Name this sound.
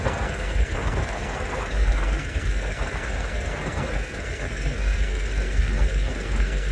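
vehicle engine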